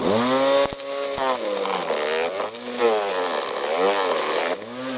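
Electric string trimmer (strimmer) spinning up and running with its head plunged into a bucket of leaf litter, the nylon line shredding the leaves with a loud hissing rattle. The motor pitch sags and recovers again and again as the leaves load it. Kind of noisy and sort of violent.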